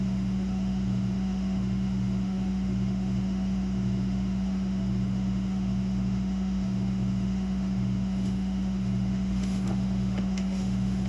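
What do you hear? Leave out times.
Bare subwoofer driver, powered by an AudioPipe APHD-30001 car amplifier on the repair bench, playing a steady low tone with a lower bass note pulsing on and off beneath it. This is a playback test of the repaired amp.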